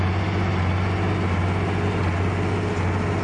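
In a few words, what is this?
tractor engine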